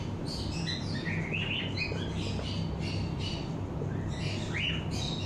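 Small pet parrots chirping: short high chirps scattered through, over a steady low hum.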